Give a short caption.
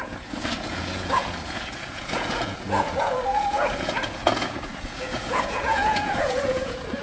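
Dogs barking and yelping on and off, the calls irregular and bending in pitch.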